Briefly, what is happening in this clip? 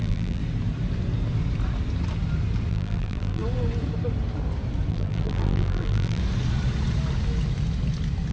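A steady low rumble, with faint voices talking in the background.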